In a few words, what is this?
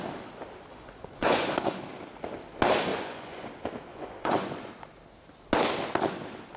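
firework cake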